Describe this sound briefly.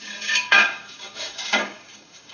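Steel bar and packing blocks being set down and shifted on the cast-iron bed of a fly press.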